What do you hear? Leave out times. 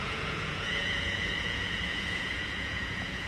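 London Midland Class 350 electric multiple unit pulling away, its traction motors giving a high whine that fades.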